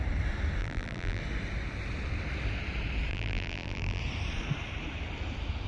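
Wind buffeting the microphone, a steady low rumble under an even outdoor hiss.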